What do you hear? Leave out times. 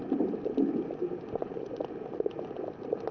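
Underwater water noise picked up by a waterproof compact camera while snorkeling: irregular gurgling and sloshing, with scattered faint clicks.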